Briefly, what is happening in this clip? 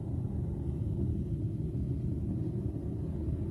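Propane burner of a small 6 kg stainless-steel melting furnace running steadily at full flame, an even low rumble of burning gas.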